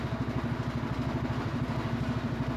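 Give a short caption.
Homemade engine-driven circular saw running steadily while its blade rips firewood logs lengthwise.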